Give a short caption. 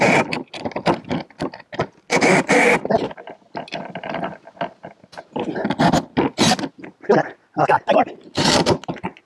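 Cordless drill driver run in repeated short bursts, driving screws through wet sealant into the fiberglass roof.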